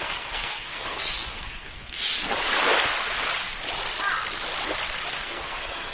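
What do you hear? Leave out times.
Lake water lapping and sloshing around wading legs, with wind rumbling on the microphone.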